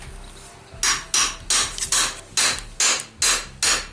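A hammer striking the top of a drift bar stood in a part clamped in a bench vise. After about a second of lead-in come about nine sharp blows, evenly spaced at roughly two and a half a second, each with a short ring.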